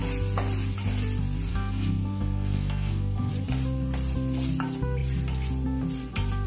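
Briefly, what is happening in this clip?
Mutton pieces sizzling as they sauté in oil with onions and ginger-garlic paste in the bottom of a pressure cooker, a spatula stirring and scraping them over the metal with occasional light knocks.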